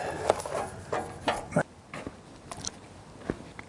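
A large sheet of cardboard being handled and pressed flat against a shotgun pattern plate. It makes an irregular run of short crinkles, taps and scrapes.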